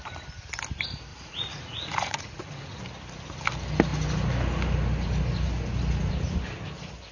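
A wooden spoon taps and scrapes as flaked cooked fish is pushed off a banana leaf into a pot of simmering broth, with a few short bird chirps about one and a half seconds in. From about three and a half seconds in, a low rumble runs for about three seconds.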